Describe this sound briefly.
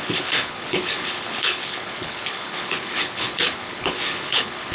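A plastic scraper drawn again and again along a fresh green barley straw on a marble board, flattening it: irregular short scratchy strokes.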